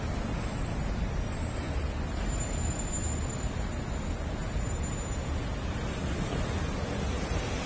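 Wind buffeting the microphone in a steady low rumble over a wash of passing street traffic.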